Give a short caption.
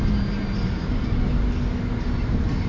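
A London bus driving, heard from inside.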